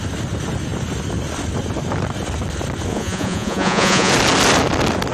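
Wind buffeting a phone's microphone while filming from a moving vehicle: a steady rushing noise that swells louder for about a second past the middle, then cuts off suddenly just before the end.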